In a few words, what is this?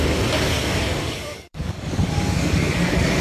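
road traffic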